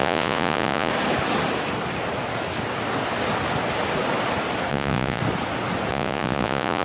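Steady wash of sea surf, with wind on the microphone.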